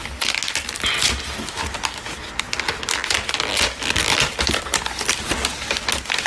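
Gift wrapping paper crinkling and tearing as a present is unwrapped, a dense run of irregular sharp crackles.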